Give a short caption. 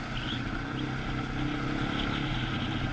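Dual-sport motorcycle engine running steadily while riding a dirt road, heard faintly.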